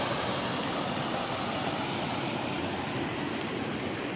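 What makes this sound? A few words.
stream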